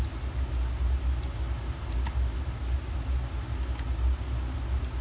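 Light, scattered clicks and ticks of fingers handling a cardstock panel and foam adhesive dimensionals, over a steady low hum.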